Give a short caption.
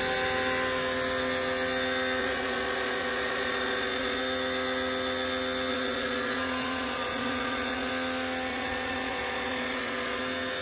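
Electric high-pressure washer's motor and pump whining steadily as it sprays a car tyre, with a rising pitch as it starts.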